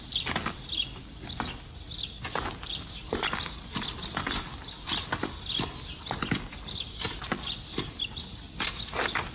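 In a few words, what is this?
footsteps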